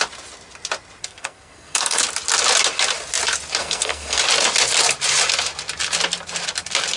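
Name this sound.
masking paper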